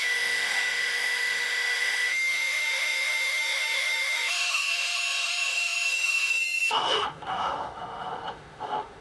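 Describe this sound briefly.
Mini lathe running with a steady high-pitched whine as a tool cuts into a spinning steel rod, the pitch stepping slightly a few times.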